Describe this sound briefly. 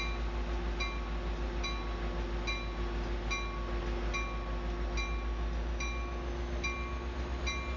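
Coaster commuter train's F40PHM-2C diesel locomotive running as the train pulls slowly away.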